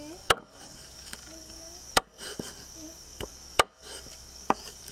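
A blade chopping in four sharp strokes about one and a half seconds apart, the last one lighter, over the steady high drone of insects.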